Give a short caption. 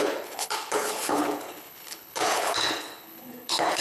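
A hand whisk beating cake batter in a ceramic bowl.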